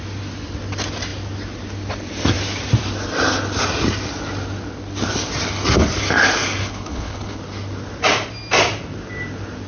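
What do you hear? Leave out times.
Scattered soft knocks and clicks of handling noise, about a dozen.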